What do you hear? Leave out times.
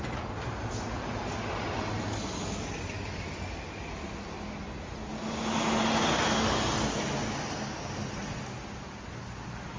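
Busy city street traffic: buses and cars running past.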